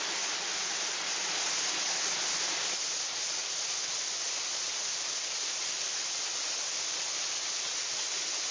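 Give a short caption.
Waterfall running full with snowmelt: a steady rush of falling water.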